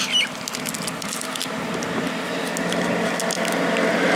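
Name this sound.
birds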